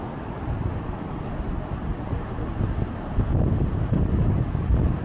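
Steady roar of the Jinsha River's rapids rushing through Tiger Leaping Gorge, with wind buffeting the microphone in gusts from about three seconds in.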